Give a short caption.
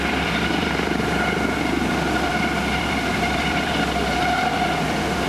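US Coast Guard HH-65C Dolphin twin-turbine helicopter hovering low over the sea: steady rotor and turbine noise with a high, even whine that holds its pitch.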